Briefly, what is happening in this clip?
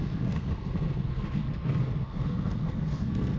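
Steady low rumble of wind and riding noise on an action camera's microphone during a road-bike climb, with scattered faint clicks.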